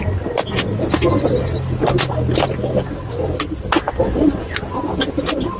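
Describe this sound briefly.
Sharp clicks and cracks of small snail shells being snipped with hand pliers, one after another at irregular intervals, as the shell tips are cut off.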